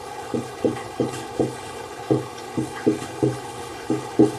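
Whiteboard marker writing Japanese characters on a whiteboard: about a dozen short, separate strokes, roughly three a second.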